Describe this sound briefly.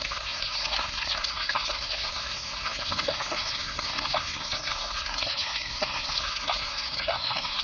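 Water trickling steadily, a stream still flowing beneath the snow and ice.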